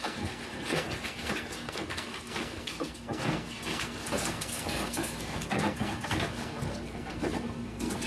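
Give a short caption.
Irregular clicks, knocks and light clatter as small numbered tokens are handled and drawn, over a steady low hum.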